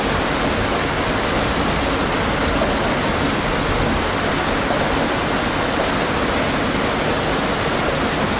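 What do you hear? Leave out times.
Steady rain falling: an even hiss, with the odd single drop tick standing out now and then.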